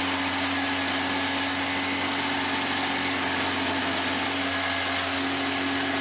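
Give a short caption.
Electric power tool motor running steadily at full speed.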